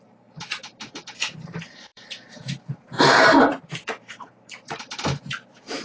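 Close-miked eating sounds: wet chewing and lip smacks in a run of short clicks, with one loud half-second slurp of cold noodles about three seconds in.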